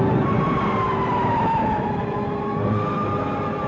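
Old black-and-white sci-fi film soundtrack: a wavering high whine that slowly falls and then rises again, over a steady hiss and rumble, during a flying-saucer attack scene.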